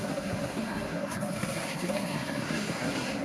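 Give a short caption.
Steady mechanical hum with one held tone, with faint scratching of a pencil drawing on paper.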